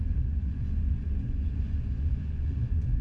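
Car engine and road noise heard from inside the cabin: a steady low rumble at an even cruising speed.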